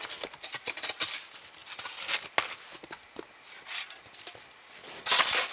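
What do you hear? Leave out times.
Hatchet chopping into wood, mixed with boots crunching through snow: a string of sharp, irregular knocks and crunches.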